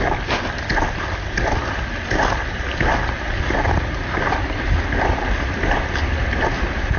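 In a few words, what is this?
footsteps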